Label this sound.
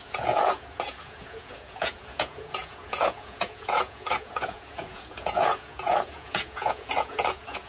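spoon and pot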